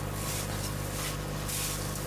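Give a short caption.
Rolled oats coated in an oil and honey mixture being stirred with a silicone spatula in a glass mixing bowl.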